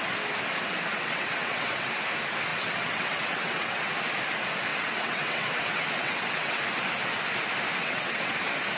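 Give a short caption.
Rain falling steadily, a dense even hiss with no breaks.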